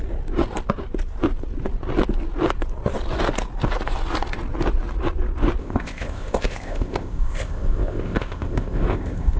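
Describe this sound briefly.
Close-miked crunching and chewing of soft shaved ice dusted with matcha powder: a dense, irregular run of sharp crunches, along with a spoon scooping and scraping ice in a plastic tub.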